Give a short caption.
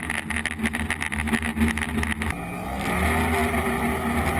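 F450 quadcopter's motors and propellers buzzing steadily in flight, the pitch wavering up and down as the throttle changes.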